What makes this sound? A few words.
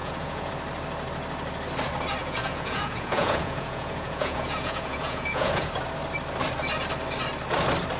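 garbage truck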